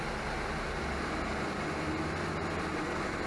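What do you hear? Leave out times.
Cabin noise inside a 2018 Nova Bus LFS diesel transit bus under way: a steady diesel engine drone mixed with road noise.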